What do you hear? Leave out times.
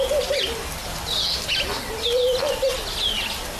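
Garden birds calling.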